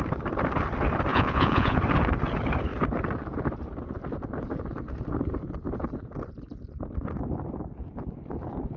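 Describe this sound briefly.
Strong headwind buffeting the microphone on a moving electric scooter.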